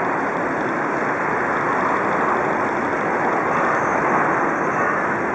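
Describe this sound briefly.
Steady distant engine noise from the river and its banks, an even rumbling hiss, with a few short clicks scattered through it.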